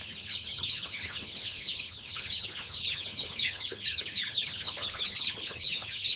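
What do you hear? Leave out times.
A flock of half-grown chicks peeping nonstop, many short high calls overlapping.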